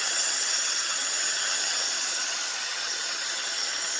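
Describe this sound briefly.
Makita circular saw with a diamond rim blade cutting through a marble-look shower wall panel, with a blower running steadily alongside to clear the cutting dust.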